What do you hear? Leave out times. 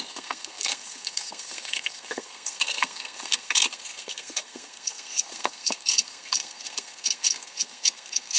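A chisel paring a wooden cup blank by hand: a long run of short, crisp cutting strokes as shavings come off the wood.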